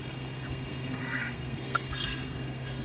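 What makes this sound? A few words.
cat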